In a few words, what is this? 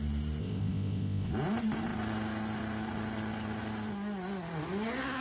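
rally car engine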